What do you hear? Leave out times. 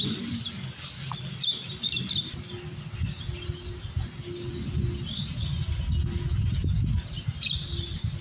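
Small birds chirping on and off.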